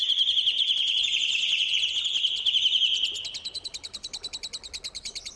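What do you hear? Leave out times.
Caged kinoi songbird singing.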